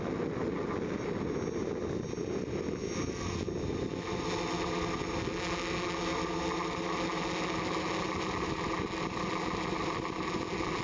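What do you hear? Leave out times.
Small multirotor drone's electric motors and propellers buzzing steadily, heard from on board.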